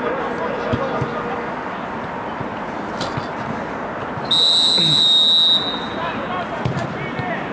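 Referee's whistle blown once, a steady shrill tone lasting just over a second, signalling the free kick; about a second later a sharp thud as the ball is struck.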